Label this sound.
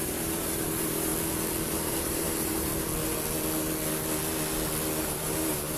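ATV engine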